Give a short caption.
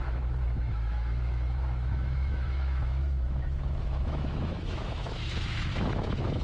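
Car engine and road noise heard from inside the cabin while driving: a steady low rumble.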